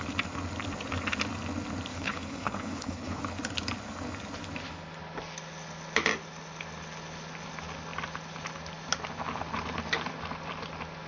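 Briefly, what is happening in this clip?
Water bubbling at a boil in a stainless steel pot with a whole octopus in it, full of small crackles and pops.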